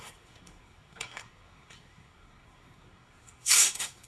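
Hands handling a white cardboard box: a few faint taps, then a brief rustling scrape near the end.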